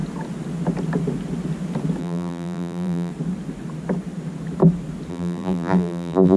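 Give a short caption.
Sea water lapping against a plastic fishing kayak's hull, with a few sharp knocks and slaps on the hull.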